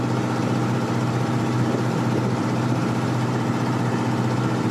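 Small harbour boat's engine running steadily with an even low hum.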